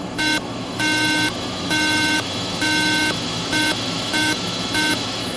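13-inch MacBook Pro (A1278, board 820-2879) sounding its startup beep code through its speaker: the last of the first three short beeps, then three long beeps and three short beeps, the 9-beep pattern that signals a corrupt EFI boot ROM. The sound cuts off suddenly near the end.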